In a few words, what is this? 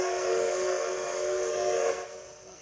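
steam whistle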